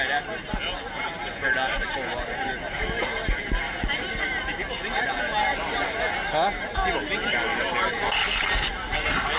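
Chatter of a waiting crowd, many voices overlapping in the distance with occasional calls. Near the end, a short, louder rustle and knock of a hand handling the camera.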